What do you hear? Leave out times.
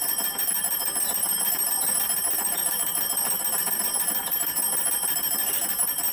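The twin brass bells of an antique wooden wall telephone ringing continuously in a fast rattle.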